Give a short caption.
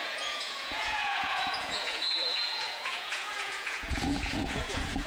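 Basketball game in a gym: a ball bouncing on the hardwood floor and players' footsteps over faint crowd voices.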